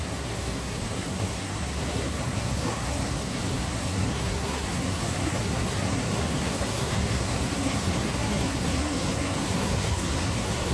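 A large, wide waterfall: a steady, unbroken rush of falling water that grows slightly louder over the stretch.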